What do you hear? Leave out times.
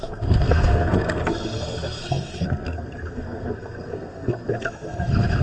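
Scuba diver breathing through a regulator underwater.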